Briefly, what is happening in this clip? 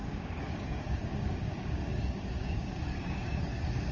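Vintage 'Red Rattler' single-deck electric suburban train approaching, its rumble on the rails growing steadily louder as it draws in alongside the platform.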